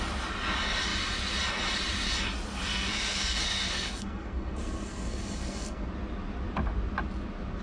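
Iwata gravity-feed airbrush spraying pearlized silver paint, a steady hiss of air and paint with a brief break about two and a half seconds in. The spraying stops about four seconds in, and a fainter, thinner hiss and a couple of light clicks follow.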